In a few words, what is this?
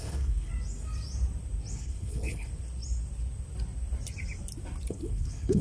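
rooster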